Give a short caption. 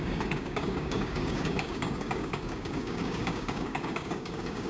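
Bombardier R62A subway train on the elevated 7 line running past at close range, a steady rumble of steel wheels on the rails with a fast run of clicks over the rail joints.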